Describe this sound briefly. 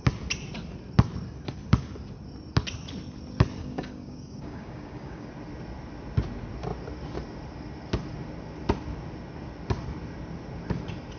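A basketball dribbled on an outdoor hard court.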